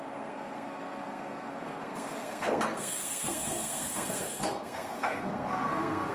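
Haas VF-2 CNC vertical mill running inside its enclosure, a steady machine whir and hum. A loud, high hiss of air joins it for about two seconds around the middle.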